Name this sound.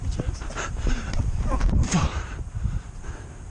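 footsteps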